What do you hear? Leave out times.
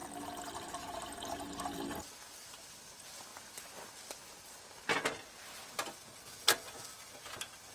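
Clicks and knocks of handling at the back of a truck.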